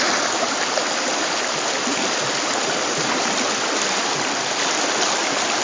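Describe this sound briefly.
Shallow, rocky stream running over and around stones: a steady rush of water.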